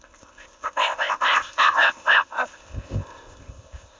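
A dog barking, about six quick barks in a row, the loudest sound here.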